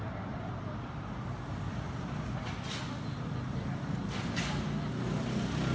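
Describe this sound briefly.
Steady road traffic rumble.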